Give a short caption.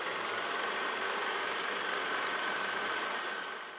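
Film projector running.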